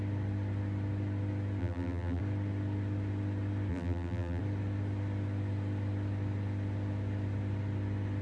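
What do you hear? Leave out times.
Steady electrical hum: a low drone with a few fainter higher tones above it, unchanging throughout.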